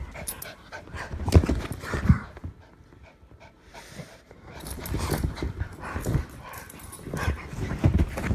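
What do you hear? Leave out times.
A Jack Russell Terrier mix and an English Bulldog play-fighting.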